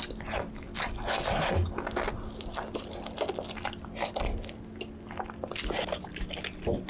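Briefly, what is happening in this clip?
Close-miked eating of whole roasted chicken: meat pulled apart by gloved hands, bitten and chewed.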